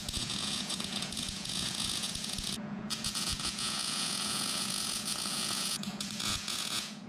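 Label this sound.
welder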